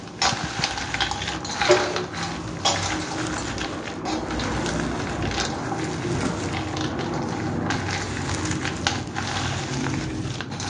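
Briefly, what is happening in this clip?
Roasted peanuts rubbed and stirred by hand in a steel bowl to strip their papery skins: a continuous rustling rattle of nuts shifting and clicking against the metal.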